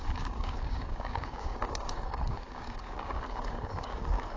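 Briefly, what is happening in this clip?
Mountain bike riding along a gravel forest track: tyres rolling over gravel with scattered small clicks and rattles from the bike. Wind buffets the microphone throughout as a low rumble.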